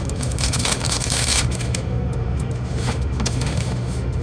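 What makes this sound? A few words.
trading cards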